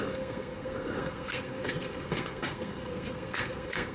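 A tarot deck being shuffled by hand: faint card rustle, then from about a second and a half in a run of sharp, irregular clicks as the cards knock together.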